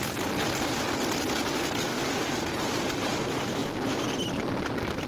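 Kawasaki sport bike riding along at road speed: the engine runs steadily under a heavy rush of wind on the onboard microphone.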